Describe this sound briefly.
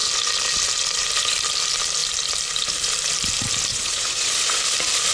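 Sliced red onions sizzling steadily as they fry in hot oil in an aluminium pressure cooker.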